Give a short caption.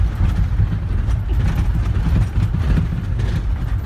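Loud low rumble and rattling inside a passenger vehicle's cabin as it drives along a rough dirt track, with knocks and jolts throughout.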